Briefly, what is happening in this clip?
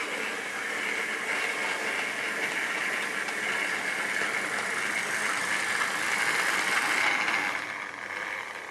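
Model railway train running on its track: the locomotive's small electric motor whines and the wheels rattle along the rails.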